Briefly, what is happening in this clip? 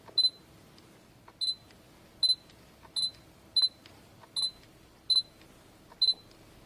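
Sony a6000's focus-confirmation beep.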